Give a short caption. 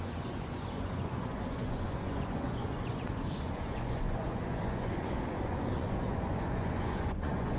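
Steady low outdoor rumble picked up by a nest camera's microphone.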